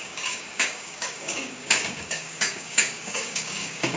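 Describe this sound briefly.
A metal spatula stirring sautéing garlic and onions in a stainless steel wok, clinking and scraping against the pan.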